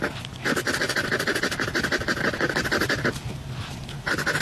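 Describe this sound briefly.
A scratch-off lottery ticket being scratched, its coating scraped away in rapid back-and-forth strokes.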